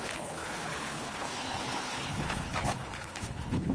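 Outdoor street noise: a vehicle passing, with a steady rumble and a few light knocks.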